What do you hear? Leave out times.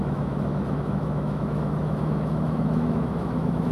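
Diesel trains at a station platform: the steady running of an HST power car's diesel engine, with a CrossCountry Class 221 Voyager diesel unit approaching on the near track.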